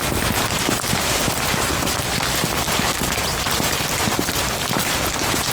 Skoczów, Poland - meet my walk 02
special recording by Wojciech Kucharczyk for the project with Carsten Stabenow for Art Meetings Festival, Kiev, 2015.
part 02/04.
zoom H2.